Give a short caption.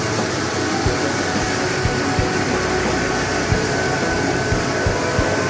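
Mini rice mill machinery running: a steady, loud mechanical rush with a few steady whining tones over it, and frequent irregular low thumps.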